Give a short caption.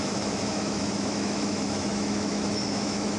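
MTR M-Train electric multiple unit running between stations, heard from inside the car: a steady rumble of wheels on the track with a continuous high whine.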